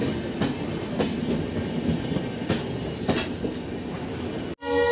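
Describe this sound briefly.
Diesel locomotive horn sounding again and again as a warning to people crossing the tracks: a short blast.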